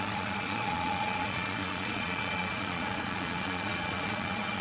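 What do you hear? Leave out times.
Numatic Henry vacuum cleaner running steadily while it picks up shredded paper from a carpet.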